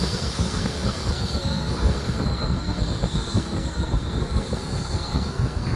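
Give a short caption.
Electric ducted fan of an RC FMS Hawk model jet whining at low taxi power, its high pitch wavering up and down as the throttle is worked, over a steady low rumble.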